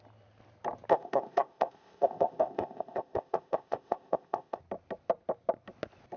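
Kitchen knife knocking rapidly on a wooden chopping board as it cuts and taps slices of raw abalone to tenderize them, about five knocks a second. There is a short pause after the first knock, then an unbroken run from about one and a half seconds in.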